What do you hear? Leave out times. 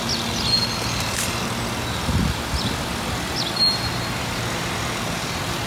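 Footsteps and camera-handling knocks on a boat deck, over a faint steady low hum. Short high chirps come now and then.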